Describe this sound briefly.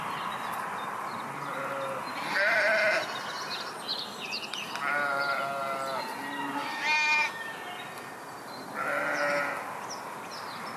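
Sheep in a flock bleating, about a dozen separate calls from different animals scattered throughout, several of them quavering.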